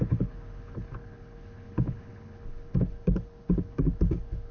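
Computer keyboard keystrokes: irregular short runs of clicky taps while code is typed, over a steady low electrical hum.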